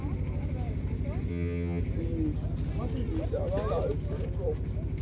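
An engine idling steadily, a low, even throb, with people talking in the background.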